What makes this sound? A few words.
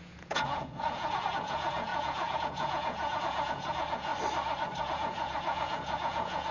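truck engine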